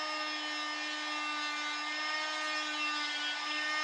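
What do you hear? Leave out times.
Oscillating cast saw running with a steady whine as it cuts through a leg cast, its pitch sagging slightly now and then under load.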